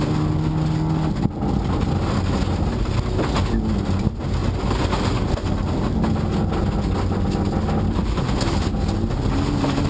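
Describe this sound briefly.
Rally car engine heard from inside the cabin at speed, its pitch climbing again and again and dropping back at each gear change, over loud tyre and road noise.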